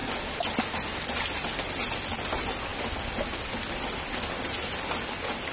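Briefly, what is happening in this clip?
Steady rain falling, with scattered close drop ticks over an even hiss.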